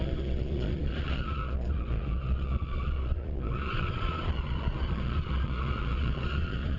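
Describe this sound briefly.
BMW E36 M3's straight-six engine running hard, heard from inside the cabin, its pitch rising a few times as it is revved. Tyres squeal in long stretches through the slides, with brief breaks between them.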